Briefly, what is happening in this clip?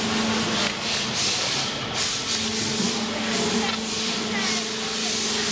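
Small electric motor humming steadily as it spins a socket on its shaft.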